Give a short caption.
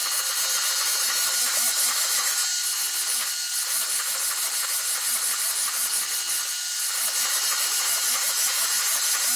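Two RC servos, a Hextronic HX12K and a JX PDI-6221MG, sweeping their arms back and forth together: their small motors and gear trains whine and buzz steadily, with a fast regular pulsing.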